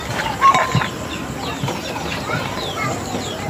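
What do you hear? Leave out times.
Birds calling in the background: many short chirps throughout.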